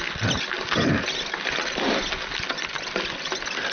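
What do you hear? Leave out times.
Bicycle rolling over a gravel logging road: tyres crunching and the frame and bars rattling over stones.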